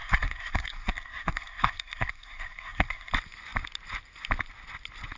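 Running footsteps through wet grass, heard through a body-worn camera as a steady series of thumps, about two to three strides a second.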